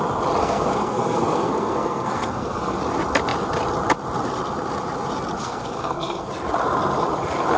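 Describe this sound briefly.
Skateboard wheels rolling steadily over asphalt, with the board grinding along concrete ledges. Sharp clacks of the board popping and landing come at irregular intervals.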